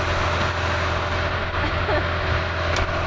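A car engine idling steadily with a low, even hum, and one light click about two and a half seconds in.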